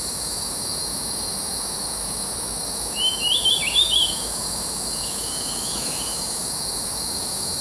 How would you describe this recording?
Birds singing, Cicadas sound, Zoom H2n MS+XY